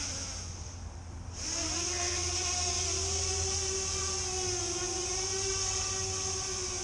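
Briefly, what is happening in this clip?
Brushless electric motors and propellers of a Fimi Manta tiltrotor drone whining steadily in hover.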